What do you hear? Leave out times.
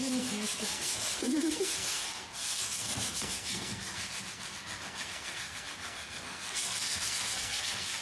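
100-grit sandpaper rubbed quickly back and forth over a plastic wheelie bin: a raspy hiss of fast strokes, scuffing the plastic rough to take off its oily coating before painting.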